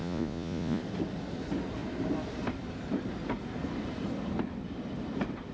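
Railway passenger coaches rolling slowly past with a steady rumble, their wheels clicking over the rail joints about once a second.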